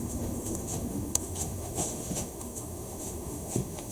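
Shiba Inu licking and nosing at a light plastic food bowl on a wooden table: scattered small clicks and taps, a few sharper ones near the end.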